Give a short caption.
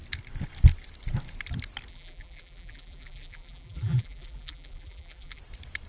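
Muffled underwater sound picked up by a camera held below the surface while snorkeling: a low rumble of moving water with several dull thumps.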